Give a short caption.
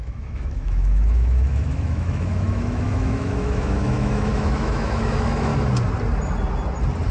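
1977 Jeep CJ5's AMC 258 inline-six pulling away and accelerating, heard from inside the cab.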